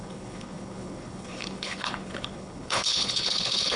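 Plastic parts of a PEM hydrogen water bottle being handled in their box. Light handling noises, then about three seconds in a rapid run of small sharp clicks, about a dozen a second, lasting just over a second.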